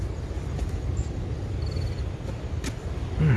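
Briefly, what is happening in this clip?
Steady low outdoor rumble with a few scattered faint clicks.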